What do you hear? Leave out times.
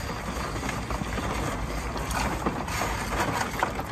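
Steady low rumble and hiss of a car cabin, with no distinct events.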